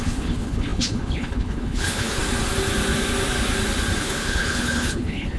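Kitchen tap running steadily into a cup for about three seconds, then shut off abruptly. A light click about half a second in.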